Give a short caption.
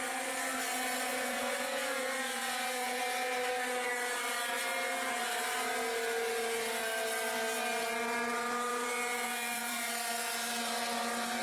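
Several racing pocket bikes' small engines buzzing together, their pitches rising and falling as the riders brake and accelerate through the corners.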